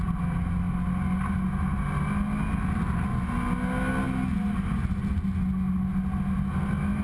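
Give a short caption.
Ferrari 430 GT3's 4.3-litre V8 heard from inside the cockpit at racing speed, its pitch climbing through each gear and dropping back at every shift.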